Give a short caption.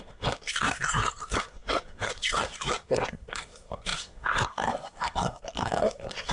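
Ice coated in green powder being bitten and chewed up close: many sharp crunches in quick succession, mixed with chewing.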